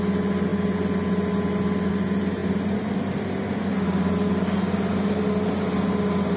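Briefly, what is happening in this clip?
Hitachi Zaxis hydraulic excavator's diesel engine running steadily as its pulverizer attachment crushes concrete walls.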